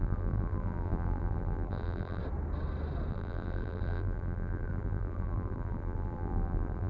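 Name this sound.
siren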